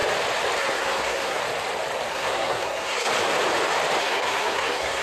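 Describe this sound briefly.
Steady rain falling, an even hiss.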